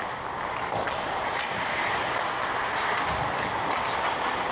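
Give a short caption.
Ice hockey play in an echoing indoor rink: skates scraping and carving on the ice, with sharp knocks of sticks and puck throughout.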